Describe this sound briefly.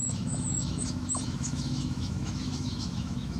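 Puppy chewing and tugging at a cloth.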